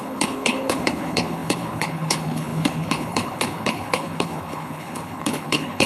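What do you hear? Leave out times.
Hand hammer striking a glowing-hot blade of forge-welded wrought iron and 1084 high-carbon steel on a steel anvil, forging the knife to shape.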